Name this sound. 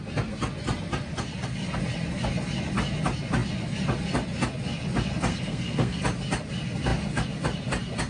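power hammer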